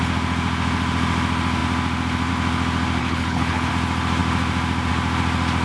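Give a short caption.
Engine of a tracked armoured bridge-laying vehicle running steadily at a low, even pitch.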